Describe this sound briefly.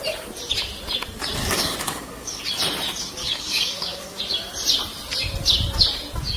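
Small birds chirping busily, many short high chirps in quick succession, with a dove cooing faintly underneath.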